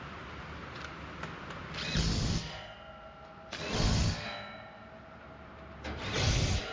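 Cordless impact driver running down bolts into a sheet-metal cover panel in three short bursts, each under a second and about two seconds apart.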